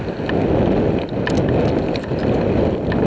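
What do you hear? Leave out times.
Mountain bike descending a loose slate path: a rushing rumble of tyres over rock and air past the bike, broken by clicks and rattles.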